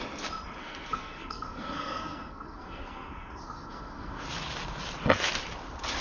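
Footsteps and rustling through woodland undergrowth, with one louder crunch a little past five seconds in.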